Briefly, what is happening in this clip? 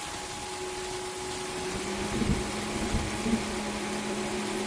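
Bacon strips sizzling in a stainless steel frying pan: a steady hiss with a few sharp pops of spattering fat.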